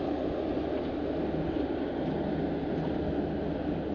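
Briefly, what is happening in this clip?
A steady engine drone with a low hum and a rushing noise that holds even throughout.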